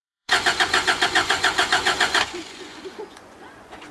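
After half a second of silence, a vehicle's starter motor cranks the engine in an even rhythm of about eight pulses a second for some two seconds, then stops without the engine running.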